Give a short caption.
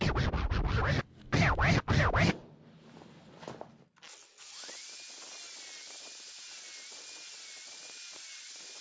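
A few loud knocks and rattles.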